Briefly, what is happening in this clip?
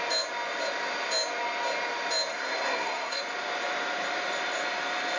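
Surface grinder running.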